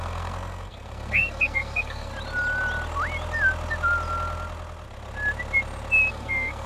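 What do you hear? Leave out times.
Tractor engine running steadily with an even chug.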